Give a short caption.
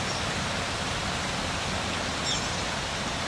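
Outdoor ambience.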